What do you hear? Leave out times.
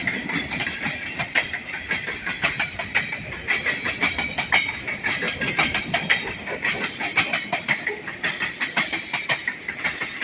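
Diesel-hauled freight train of tank cars rolling past at close range.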